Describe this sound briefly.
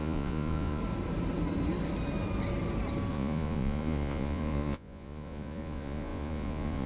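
A Tupolev Tu-204-100E airliner's PS-90A turbofans and rushing air, heard from inside the cabin on final approach: a steady rumble with engine whine tones, some of which slowly slide in pitch.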